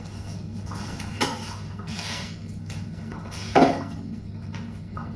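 Large kitchen knife cutting through a baked pizza's crust on an aluminium pizza peel, with two sharp knocks of the blade about one and a half seconds in and near four seconds. Hail hitting the windows sounds in the background.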